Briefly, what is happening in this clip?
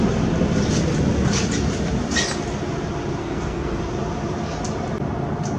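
Cabin noise inside a MAN Lion's City G articulated city bus under way: a steady engine hum with road noise, easing gradually over the stretch, and scattered sharp clicks and rattles from the interior fittings.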